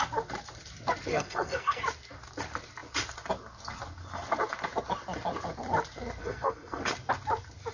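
Chickens clucking in short calls, one loud call right at the start, with many small taps and clicks in between.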